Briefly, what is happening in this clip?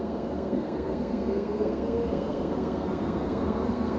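Frankfurt Pt-type tram heard from inside the passenger compartment, with its running noise steady throughout.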